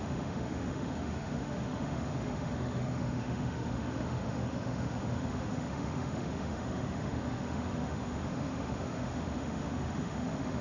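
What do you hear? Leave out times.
Steady cabin noise of an Embraer ERJ-145 regional jet in its climb after takeoff: a dense low rumble of airflow and its two rear-mounted Rolls-Royce AE 3007 turbofans, with a faint high whine held steady above it, heard from inside the cabin.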